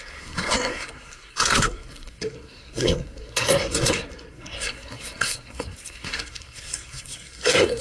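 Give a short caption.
Thin wooden kindling sticks knocking, clattering and scraping as they are laid one by one into a small steel box wood stove, in irregular knocks.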